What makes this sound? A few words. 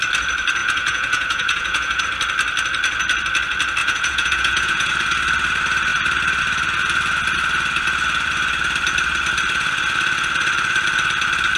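small engine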